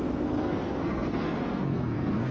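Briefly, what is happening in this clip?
Motocross dirt bike engine heard from an onboard camera, revving up and falling back again and again as the rider works through the gears around the track.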